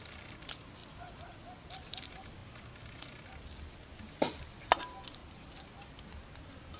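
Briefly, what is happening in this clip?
Metal cooking utensil clinking against a pan.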